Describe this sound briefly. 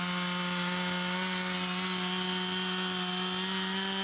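Poulan Pro 5020 chainsaw's 50cc two-stroke engine revving up to full throttle and holding there as the 20-inch bar cuts through an oak log, its pitch shifting slightly under load.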